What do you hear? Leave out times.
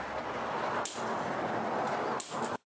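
Hand hammer forging a red-hot knife blade on a post anvil.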